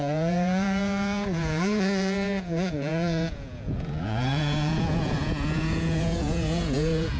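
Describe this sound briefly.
The two-stroke engine of a 2011 KTM 250 EXC dirt bike running hard over sand, its revs climbing and falling again and again as the throttle is opened and closed through the gears.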